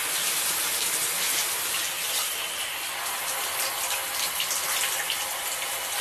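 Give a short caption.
Handheld shower head spraying water onto a cat's fur and into a bathtub: a steady hiss of running water, with scattered small drips and taps.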